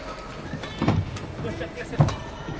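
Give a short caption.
Badminton rally: sharp hits of rackets on the shuttlecock and shoes squeaking on the court over the steady hum of an arena.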